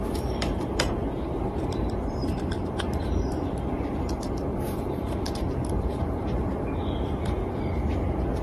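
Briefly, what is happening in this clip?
Hand-stitching a leather boot: an awl pierces the leather and thread is drawn through, giving scattered small clicks and scrapes over a steady low background hum.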